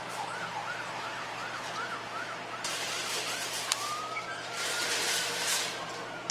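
Emergency-vehicle siren sweeping quickly up and down about three times a second, then switching to one slow rising and falling wail about three and a half seconds in. A sharp click comes at the switch, and a steady low hum and rushes of noise run underneath.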